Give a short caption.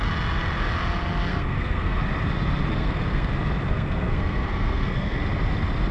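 KTM 1090 Adventure's V-twin engine running at a steady speed under a dense, even rush of low wind noise on the microphone.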